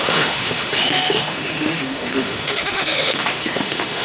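A wooden rolling pin being worked over dough on a round rolling board, with a quick run of light knocks a little before the end. Faint pitched calls, bleat-like, sound briefly in the background about a second in.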